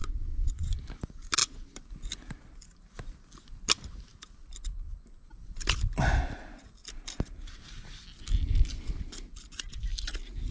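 A steel knife blade scraping and clicking against rock and gravel as it digs a target out of a crevice: a scattered series of sharp ticks and scrapes, with bursts of low rumble.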